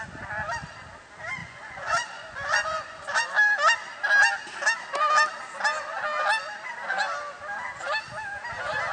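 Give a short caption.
A flock of geese honking, many overlapping calls one after another without a break.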